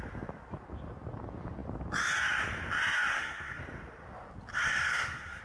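A crow cawing: two pairs of harsh caws, the first pair about one and a half seconds in and the second near the end.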